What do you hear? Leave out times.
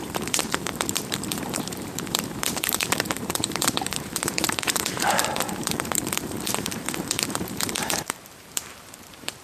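Long log campfire crackling with many irregular sharp pops.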